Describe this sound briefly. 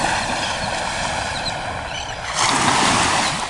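Small waves washing in over a shallow beach, with two swells of surf.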